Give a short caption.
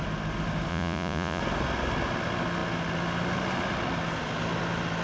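Off-road 4x4 engines: one pulls steadily under throttle.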